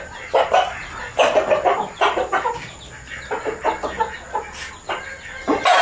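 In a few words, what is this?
chicken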